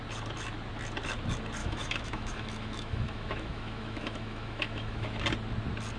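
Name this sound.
ratchet wrench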